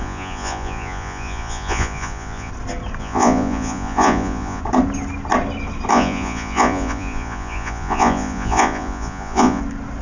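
Sharp knocks on the metal front end of a Sears ST/16 garden tractor, by its headlights. Starting about three seconds in, there are nine knocks, each followed by a short, low ringing.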